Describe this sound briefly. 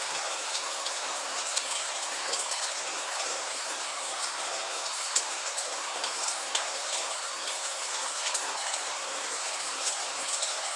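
Steady rain falling, a dense hiss of rain with many small, sharp drop ticks scattered through it.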